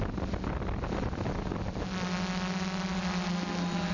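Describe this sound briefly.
Motors and propellers of a DJI F450 quadcopter in flight, heard from the onboard camera.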